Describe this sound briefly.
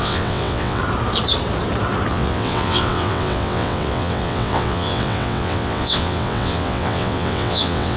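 Ambient nature sound bed.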